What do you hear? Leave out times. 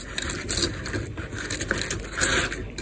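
Crisp toasted bread slices being handled and set down on a paper towel in a glass dish.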